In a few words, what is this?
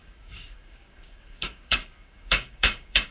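hammer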